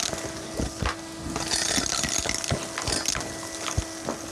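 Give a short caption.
Cylinder vacuum cleaner running steadily with a constant motor hum while its floor tool sucks up a pile of fluff, coins and small debris from a carpet.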